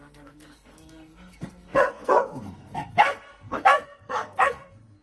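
Dog barking angrily in a quick string of about seven sharp, loud barks, starting about one and a half seconds in, after a quieter stretch of low held sounds.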